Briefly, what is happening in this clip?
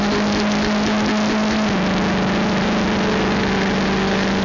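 Formula F1600 race car's four-cylinder engine running hard near 6000 rpm, heard from the onboard camera, with wind and road noise. The engine note holds a nearly steady pitch and dips briefly at each of several upshifts while the car accelerates down the straight.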